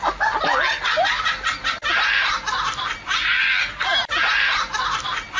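A person laughing hard: quick runs of breathy laughs, with short breaks between them, stopping abruptly near the end.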